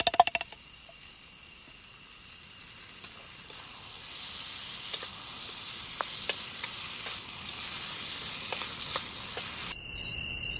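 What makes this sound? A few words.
frying food, crickets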